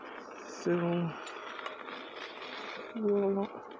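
An electric unicycle rolling along a gravel path: a steady gritty noise from the tyre running over the grit. Two short, steady-pitched hums from the rider come about one second and three seconds in.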